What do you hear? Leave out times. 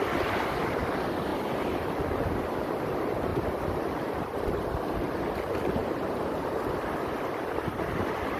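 Shallow surf of small waves washing up over flat wet sand and drawing back, a steady wash that swells and eases. Wind buffets the microphone underneath.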